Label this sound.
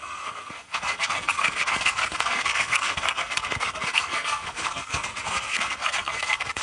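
hand saw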